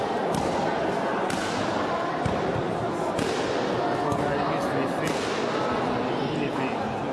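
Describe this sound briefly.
Taekwondo kicks striking handheld kicking paddles.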